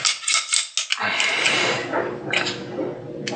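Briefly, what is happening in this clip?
A few light metallic clicks and rustling handling as a weight-type trigger pull gauge is hooked onto a CZ 457 rimfire rifle's trigger.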